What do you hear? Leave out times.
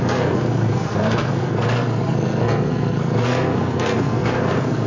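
Scania R500's V8 diesel running loud through a free-flowing exhaust pipe.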